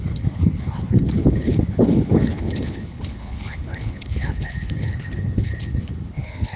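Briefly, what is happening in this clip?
Hoofbeats of a horse cantering on a sand arena.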